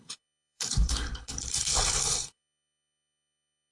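Two short spells of clicking and crackling about a second in, as a box mod's fire button is pressed and a rebuildable atomizer's freshly built, unwicked coils are dry-fired.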